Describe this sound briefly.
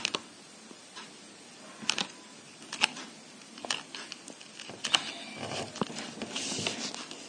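Plastic card being slid under the edge of a phone's glued back glass to pry it loose: faint scattered clicks and scraping as the card is worked along the seam, with crinkling of its plastic sleeve.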